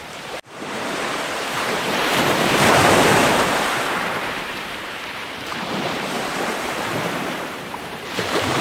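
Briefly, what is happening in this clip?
Ocean surf: waves washing in and drawing back in slow, repeating swells.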